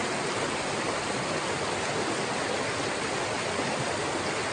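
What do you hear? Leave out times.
A small mountain stream running fast over rocks in riffles and little drops, a steady even rush of water, high with rain and snowmelt.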